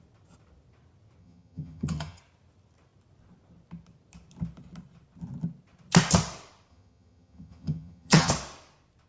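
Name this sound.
nail gun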